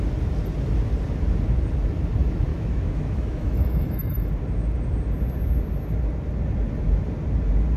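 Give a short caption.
Steady low rumble of a car's interior as it creeps along in slow traffic, heard from inside the cabin.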